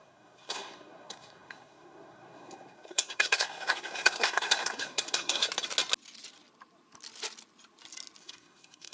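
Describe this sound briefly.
Cooking pots and utensils being handled: scattered clinks and short bursts of clattering and rustling.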